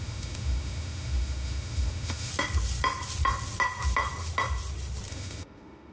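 Spatula stir-frying egg fried rice in a nonstick wok over a low frying sizzle and rumble. About two and a half seconds in comes a quick run of about six sharp knocks of the spatula on the pan, each ringing briefly, before the sound cuts off abruptly near the end.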